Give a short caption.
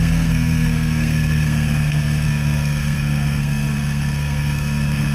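Motorcycle engine running under way, heard on board, its revs rising and falling several times as the rider accelerates and eases off, over a steady low rumble.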